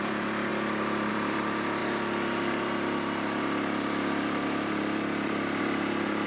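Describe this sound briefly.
Holder Cultitrac A12's air-cooled single-cylinder two-stroke Sachs diesel running steadily while the tractor pulls a plough through the field.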